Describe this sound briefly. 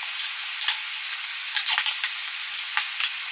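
Light, irregular clicks and knocks of hand tools, clamps and small wood blocks being handled on a plywood workbench, over a faint steady hiss.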